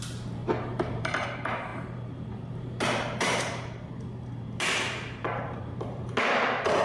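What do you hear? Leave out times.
A hammer driving a screwdriver into hard grout between ceramic floor tiles to chip it out.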